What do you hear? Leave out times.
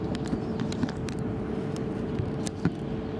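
Distant jet airliners heard as a steady rumble, with wind noise on the microphone, a steady hum and scattered sharp clicks.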